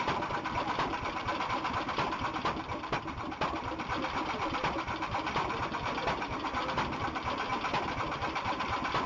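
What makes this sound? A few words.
stationary engine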